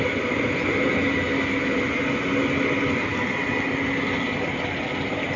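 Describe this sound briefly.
Truck-mounted crane's diesel engine running steadily, with a steady low hum and a thin high whine.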